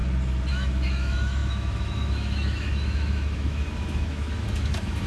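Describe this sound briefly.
Cab noise inside a Land Rover Defender 90: the engine and drivetrain drone steadily as it drives slowly along an unmade track.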